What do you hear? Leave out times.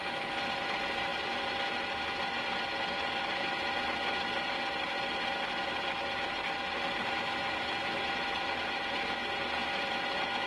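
A CNC-converted E1N metal lathe running steadily under power, its gearing giving a constant whine of several steady tones, while the tool turns a rounded, hemispherical end on the spinning bar.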